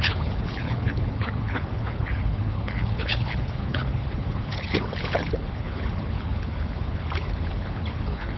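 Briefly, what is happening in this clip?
Mallard ducks quacking in many short, scattered calls over a steady low rumble.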